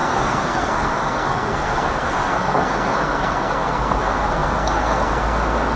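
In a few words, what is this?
road traffic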